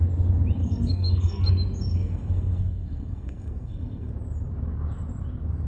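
Small birds chirping in short, high notes, a cluster of them about a second into the sound and a few fainter ones near the end, over a low, steady rumble.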